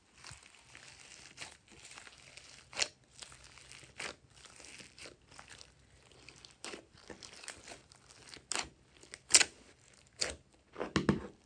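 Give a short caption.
Hands squishing and kneading glossy slime mixed with foam beads, giving irregular wet clicks, pops and crackles.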